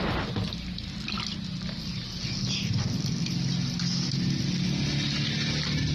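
Water splashing and dripping in a plastic basin as hands wash a baby monkey, with scattered small splashes and drips, more of them in the second half.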